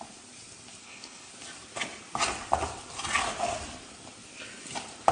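Wooden spatula stirring and beating thick choux paste in a stainless steel saucepan, giving a series of soft, irregular knocks from about two seconds in. The paste is cooked: it has pulled together into a ball with a crust forming on the pan's bottom.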